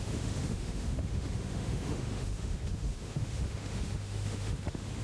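Steady hiss and low hum of a worn 1930s optical film soundtrack, with a few faint clicks.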